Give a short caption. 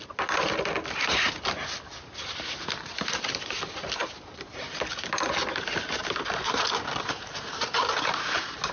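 Cardstock being folded and creased along its scored lines: paper rustling and crackling, with a few sharp clicks.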